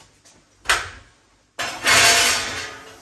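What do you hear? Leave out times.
Kitchen handling clatter.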